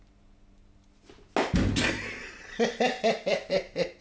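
A single hard thunk about one and a half seconds in, as a kitchen utensil is set down hard on a wooden chopping board, followed by a quick run of short low sounds.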